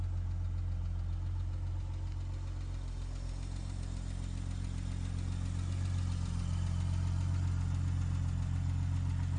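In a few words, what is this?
car engine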